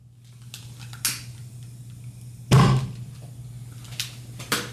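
Glassware and a rubber stopper with a glass tube being handled on a lab bench: a few knocks and clinks, the loudest a single thump about two-thirds of the way through, over a steady low hum.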